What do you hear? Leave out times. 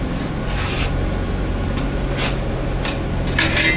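Scattered light metal clinks and knocks from a stainless steel exhaust pipe being handled and turned on a welding fixture, over a steady low hum.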